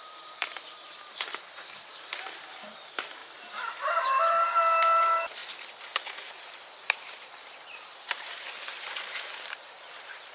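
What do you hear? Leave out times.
Insects droning steadily at a high pitch.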